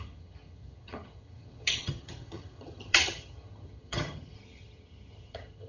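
Sharp plastic clicks and knocks of a power cable's plug being handled and pushed into the socket of a multi-port charging station, about six in all. The loudest click comes a little before three seconds in.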